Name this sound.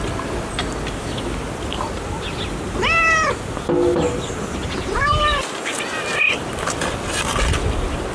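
cat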